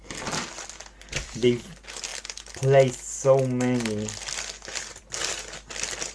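Clear plastic bags and packaging crinkling and rustling as they are handled and pulled open, in scattered bursts. A person's voice gives a short held, hummed-sounding tone about one and a half seconds in, and a longer one from about three to four seconds in.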